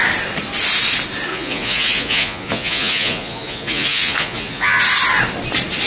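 Short handheld grass broom sweeping a concrete yard: a rhythmic series of scratchy swishes, about one stroke a second.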